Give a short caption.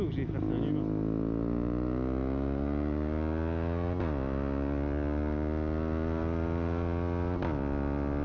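Single-cylinder engine of a KTM 125 Duke with an Akrapovič exhaust, accelerating and shifting up through the gears: the pitch climbs and drops back with each upshift.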